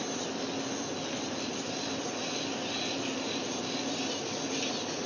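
Surgical burr running steadily as it grinds bone through a keyhole incision, shaving off a remaining bony prominence of the bunion. A continuous whirring with a steady hum under it.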